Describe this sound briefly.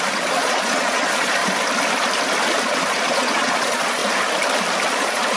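Shallow creek water rushing over rocks close up, a steady, even rush with churning and splashing.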